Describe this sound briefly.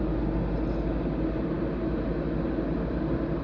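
Steady mechanical hum of ventilation running.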